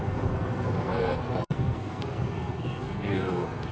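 Steady low road and engine rumble heard inside the cabin of a moving BMW M5, with a momentary dropout a little under halfway through.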